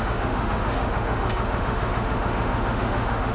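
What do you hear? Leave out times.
Farm tractor engine running steadily.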